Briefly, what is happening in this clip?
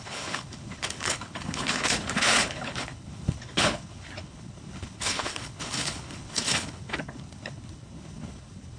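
Plastic mailer bag crinkling and rustling as it is opened by hand.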